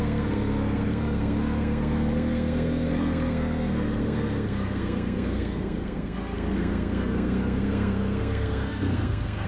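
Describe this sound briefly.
Kawasaki KFX 700 quad's V-twin engine running under throttle while riding, its note holding fairly steady.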